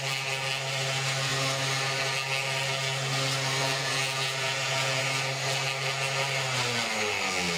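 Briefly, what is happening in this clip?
DeWalt random orbit sander sanding an oil-paint base coat through a mesh sanding screen.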